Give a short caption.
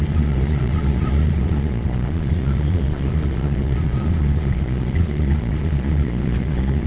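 Steady cabin roar inside a Boeing 787-8 in its climb after takeoff: engine noise from its Rolls-Royce Trent 1000 turbofans and rushing air, deep and even, with a faint steady whine above it.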